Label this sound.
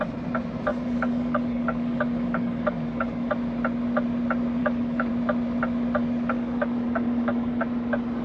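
truck indicator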